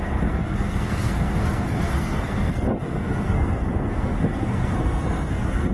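Strong wind buffeting the microphone over choppy sea water churning along a tugboat's tyre-fendered bow, with a faint steady low hum underneath.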